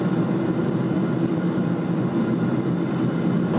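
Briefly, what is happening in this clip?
Steady cabin drone of a Boeing 777-200 in cruise, engine and airflow noise heard from a window seat beside the wing.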